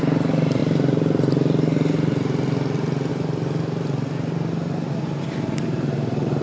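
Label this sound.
motorcycle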